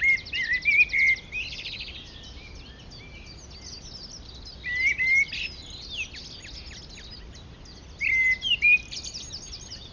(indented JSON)
{
  "title": "Castle Hill - Dawn Chorus",
  "date": "2020-05-06 15:35:00",
  "description": "Recorded at the Castle Hill Nature reserve, just as the first UK Covid restrictions were being eased.\nLOM MikroUSI, Sony PCM-A10",
  "latitude": "50.85",
  "longitude": "-0.06",
  "altitude": "144",
  "timezone": "Europe/London"
}